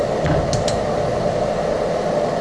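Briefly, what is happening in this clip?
Ratchet-head torque wrench ratcheting and clicking as the bolts of a cam phaser limiter are tightened to 14 ft-lb, with scattered sharp clicks and handling noise over a steady background hum.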